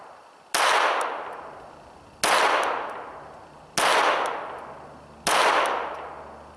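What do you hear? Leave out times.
Smith & Wesson M&P 22 .22 LR pistol firing CCI standard velocity rounds in slow, aimed fire.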